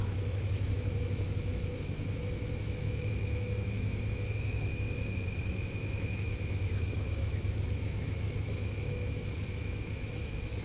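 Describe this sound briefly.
Steady chorus of crickets trilling without a break at two pitches, one high and one lower, over a constant low rumble.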